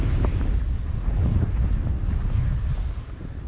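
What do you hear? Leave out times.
Wind rushing over the camera microphone as a skier descends fast through deep powder, mixed with the skis pushing through the snow and repeated thuds as they turn.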